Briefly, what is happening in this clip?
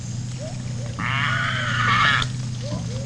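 A colony of birds calling in mangroves.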